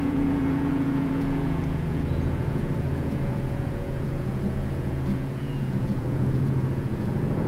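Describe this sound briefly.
A helicopter passing outside.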